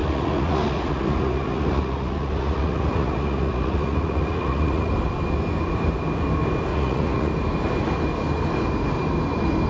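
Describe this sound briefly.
Prague metro 81-71M train heard from inside the car as it pulls out of the station.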